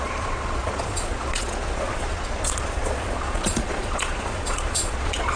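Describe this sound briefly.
Close-up chewing and wet mouth clicks of someone eating soft paratha and curry by hand, over a steady low hum.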